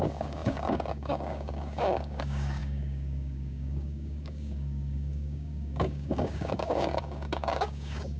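A cardboard toy box and its plastic packaging being handled, heard as bursts of rustling, scraping and light knocks, the sharpest a click about half a second in, over a steady low hum.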